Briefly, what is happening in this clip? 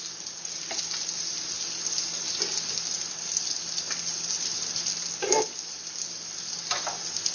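Floured chicken breasts sizzling as they fry in hot butter and olive oil in a frying pan: a steady high hiss. A few short light knocks and clicks break through it as pieces are laid in and moved.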